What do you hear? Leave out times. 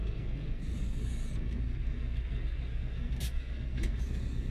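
Deutz DX 4.70 tractor's air-cooled diesel engine running steadily, heard from inside the cab.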